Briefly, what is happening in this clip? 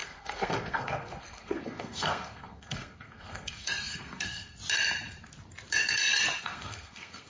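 Small dogs eating from bowls in a raised wooden feeder: irregular clinks and scrapes of the bowls as they lick and chew.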